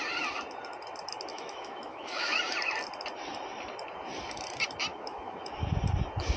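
A crow-like bird cawing twice, about two and a half seconds apart, over faint scattered ticking. A low rumble comes in near the end.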